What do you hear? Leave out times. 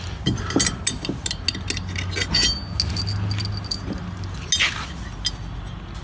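Scattered light metal clicks, clinks and knocks as the metal housing cover is handled and set down over a Gast rotary vane air pump.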